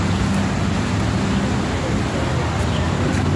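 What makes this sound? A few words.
traffic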